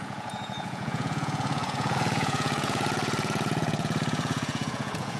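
Trials motorcycle engine running at low revs with an even pulsing beat, swelling as the throttle opens about halfway through and then easing off. A sharp knock near the end.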